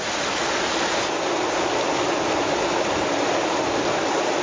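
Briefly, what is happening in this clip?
Water rushing steadily down a small canal spill weir into a pool below.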